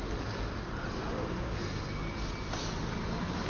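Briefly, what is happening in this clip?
City street traffic heard from a moving bicycle, with a steady low rumble of wind on the microphone.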